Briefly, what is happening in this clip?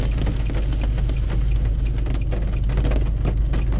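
Steady rain falling, with many small drops pattering.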